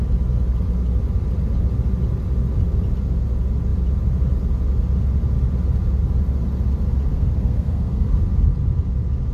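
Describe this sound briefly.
Cabin noise inside a moving 1951 Nash Statesman: the low, steady rumble of its flathead straight-six engine and the road, swelling and easing a little as the car drives, with a faint steady hum above it.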